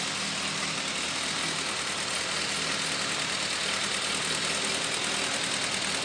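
1949 Ford tractor's four-cylinder engine running steadily at idle.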